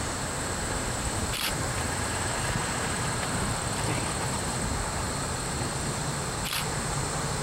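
Steady high-pitched insect chirring over faint outdoor ambience, with a camera shutter clicking twice, about five seconds apart.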